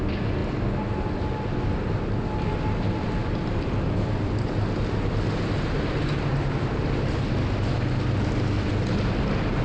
walking from outside West entrance across the station, lingering a bit in the empty hall, walking out front entrance…